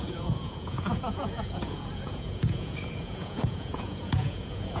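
Crickets trilling in one steady high note behind the play. Three sharp thumps of the jokgu ball being struck come about two and a half, three and a half and four and a quarter seconds in, the last the loudest.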